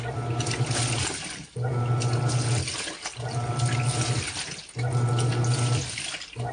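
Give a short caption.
Panasonic 16 kg top-load washing machine agitating a load of sheets.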